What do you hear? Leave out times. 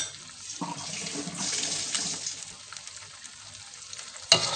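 Metal spatula scraping and stirring beaten egg and spice paste around an aluminium wok, with the egg sizzling as it fries.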